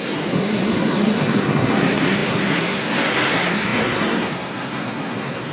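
Ocean surf washing up on a sandy beach, swelling to its loudest about three seconds in and easing off again.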